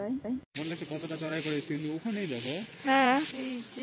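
A voice singing, with long held notes and a strongly wavering note near the end, over a steady rough hiss that sets in after a short cut about a second in.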